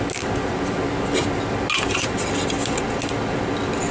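Small plastic model-kit parts being handled and fitted together by hand: a few light, sharp plastic clicks and scuffs, with a cluster about two seconds in.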